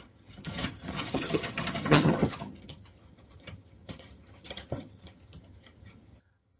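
A cat's claws scrabbling and clattering on a wooden banister rail as it slips, a dense run of rapid clicks for about two seconds, followed by a few scattered knocks.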